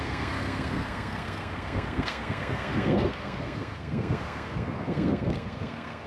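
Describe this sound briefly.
A motor vehicle's engine running steadily with road noise, heard from on board while moving, with scattered sharp knocks and rattles.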